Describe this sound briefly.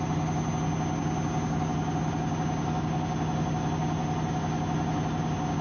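Candy front-loading washing machine in its spin cycle, drum and motor running at a steady speed with an even hum and whine.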